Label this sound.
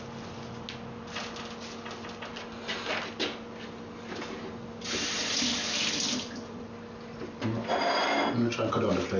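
water tap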